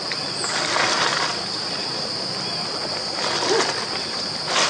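Steady high-pitched drone of insects, with bursts of rustling and crinkling as a baby macaque clambers on a plastic bag of fruit; a sharper crackle comes near the end.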